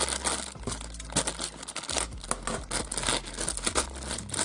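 Thin plastic toy packet being crinkled and torn open by hand, a dense run of crackles throughout.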